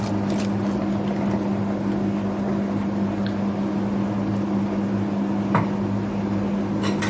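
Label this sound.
pot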